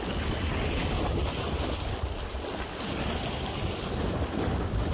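Wind rumbling on the microphone over the wash of sea waves on the shore, swelling a little just under one and a half seconds in.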